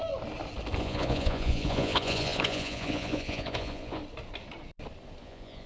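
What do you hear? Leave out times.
Cross-country mountain bikes passing on a forest dirt trail: knobby tyres crunching over dirt, roots and mud.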